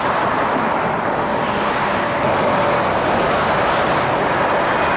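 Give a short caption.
Turbofan engines of landing business jets: a steady jet rush and whine on approach and rollout.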